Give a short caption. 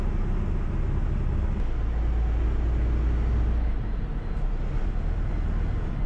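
Diesel engine of an Ashok Leyland sleeper coach running steadily as the bus moves off in traffic, heard from inside the driver's cab.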